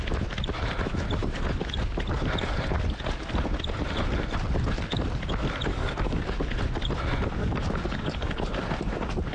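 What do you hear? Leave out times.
Wind buffeting the microphone of a camera carried by a runner in a race, with the patter of running footsteps on a wet road.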